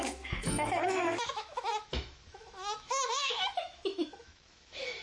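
Babies laughing in bouts of high-pitched giggles and belly laughs, broken by short pauses.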